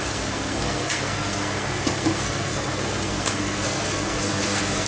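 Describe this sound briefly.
Steady low background hum with a few faint, scattered clicks as fresh flat-leaf parsley leaves are picked off their stems by hand and dropped onto a wooden cutting board.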